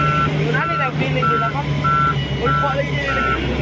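A vehicle's reversing alarm beeping at an even pace, about one and a half beeps a second, over the steady hum of a running engine.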